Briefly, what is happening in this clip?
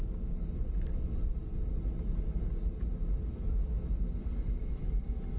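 Airliner cabin noise: a loud, steady low rumble of jet engines and airflow, with a faint steady hum over it.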